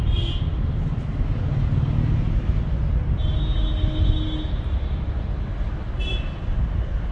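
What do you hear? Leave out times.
Outdoor traffic noise: a steady low rumble.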